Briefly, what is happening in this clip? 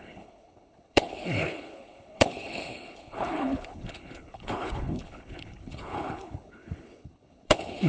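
Pistol shots fired singly, six in all and irregularly spaced.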